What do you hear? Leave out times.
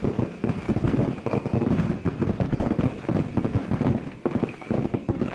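Ground firework fountains going off.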